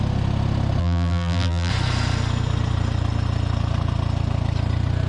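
1969 Minneapolis Moline Jet Star 3 Super tractor engine running steadily, with a brief rush of higher noise about one and a half seconds in.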